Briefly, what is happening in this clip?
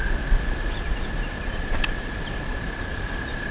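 Riverside ambience: a steady high-pitched trill holds unbroken throughout.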